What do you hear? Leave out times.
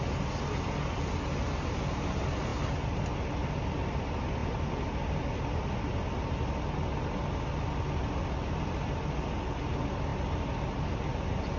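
Steady low rumble of a fire engine's motor running, with a faint steady whine above it.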